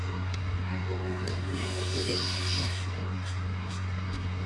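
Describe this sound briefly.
Precision screwdriver working small screws into a drone frame: scattered light clicks and taps.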